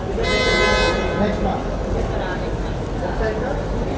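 Hubbub of a crowd of photographers' voices, with a single steady horn toot lasting under a second about half a second in.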